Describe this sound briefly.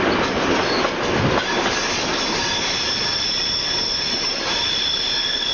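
A locomotive-hauled train running on a curving branch line, heard from an open window just behind the red locomotive.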